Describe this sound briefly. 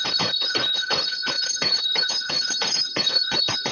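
Temple puja bell rung continuously for an aarti, with very rapid strikes under a steady high metallic ring.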